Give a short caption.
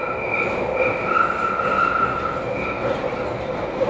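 London Underground 1972-stock Bakerloo line train running, heard from inside the carriage.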